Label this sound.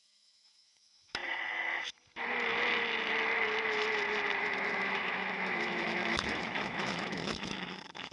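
zipline trolley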